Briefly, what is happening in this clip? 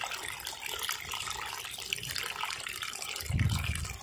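Groundwater flowing out of a borewell casing pipe on its own, with no pump, and spilling over the broken rim onto the ground: a steady splashing trickle. The bore overflows because heavy rains have raised the groundwater. A few short low thumps come now and then.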